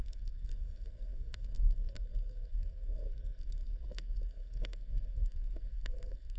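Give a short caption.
Underwater sound picked up by a camera on a coral reef.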